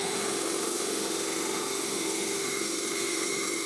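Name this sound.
walk-behind tractor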